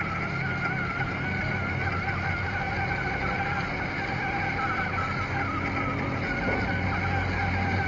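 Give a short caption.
Small DC gear motors of a homemade RC buggy running as it drives, making a steady whine whose pitch wavers slightly.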